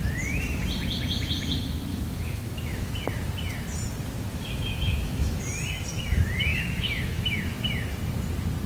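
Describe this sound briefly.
Northern cardinal singing faintly: phrases of quick slurred whistles, each repeated several times, with a few short higher trills among them, over a low background rumble.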